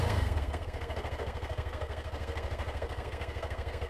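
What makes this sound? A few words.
motorcycle engine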